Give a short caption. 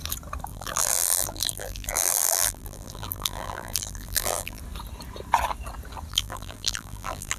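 Close-miked eating.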